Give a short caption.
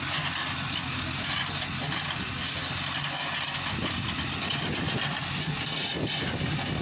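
JCB 3CX backhoe loader's diesel engine running steadily while the backhoe arm digs, with a few knocks and scrapes of the bucket on stony ground.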